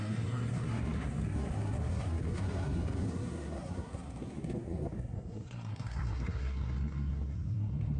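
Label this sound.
truck engine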